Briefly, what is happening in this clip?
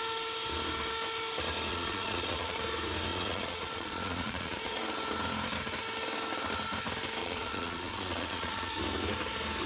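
Electric hand mixer running steadily, its twin beaters whisking cream in a stainless steel bowl as the cream thickens into whipped cream.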